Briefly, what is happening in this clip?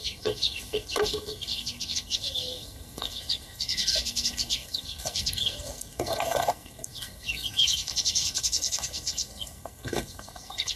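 A flock of ducklings peeping softly and continuously while they feed, with scattered light clicks and taps.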